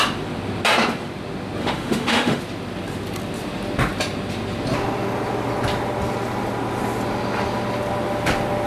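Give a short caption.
Steady mechanical hum.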